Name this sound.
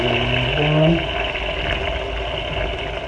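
frying vegetables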